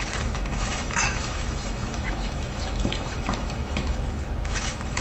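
A hand mixing thick banana bread batter in a bowl: faint, irregular sticky squelches and small clicks, the sharpest about a second in and a few more near the end.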